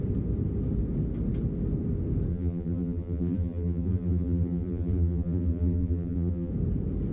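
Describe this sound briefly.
Steady rush of airflow and engine noise inside the cabin of an Airbus A320 on descent, with a steady hum beneath it.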